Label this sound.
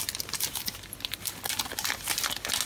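plastic bag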